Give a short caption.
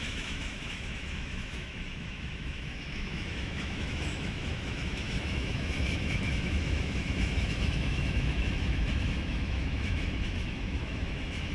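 Freight train cars (boxcars and tank cars) rolling past close by: a steady rumble of steel wheels on the rails with a clickety-clack over the rail joints.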